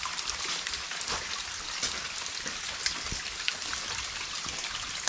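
Steady heavy rain falling, with many close raindrops ticking at irregular moments.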